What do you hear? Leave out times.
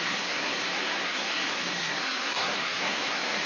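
Okuma Howa 2SP-V5 CNC vertical turning center running with a steady hum.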